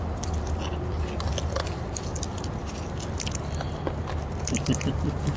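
Sulphur-crested cockatoo eating feed from a bucket, its beak making irregular small cracks and crunching clicks. A low steady hum comes in about halfway through.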